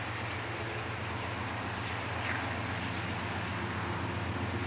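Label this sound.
diesel locomotive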